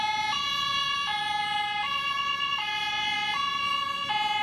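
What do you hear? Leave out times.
German two-tone emergency-vehicle sirens (Martinshorn) switching steadily between a high and a low note as the vehicles pass.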